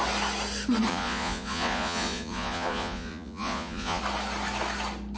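Spoon stirring Rice Krispies cereal through sticky melted marshmallow and butter in a bowl: soft, irregular rustling and scraping.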